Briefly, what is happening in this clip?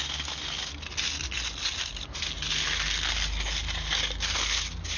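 Aluminium foil crinkling and crumpling as it is folded and pressed by hand into parcels.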